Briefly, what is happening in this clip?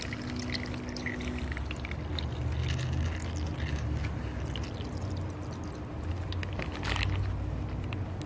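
Water trickling and pouring from a hole in a plastic Ziploc bag into a foam to-go box, with a few short handling noises from the bag.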